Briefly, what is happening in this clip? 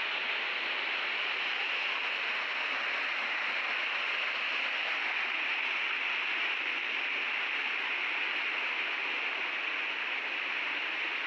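Steady rush of a small rocky stream pouring over a low cascade.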